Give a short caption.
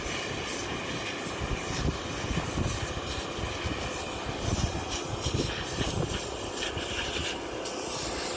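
Kärcher electric pressure washer blasting a jet of water onto a pike to scale it: a steady hiss and spatter as the jet strikes the fish and the wooden board.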